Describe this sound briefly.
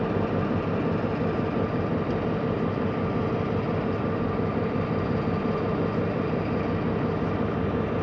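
Diesel engine idling with a steady, unchanging hum.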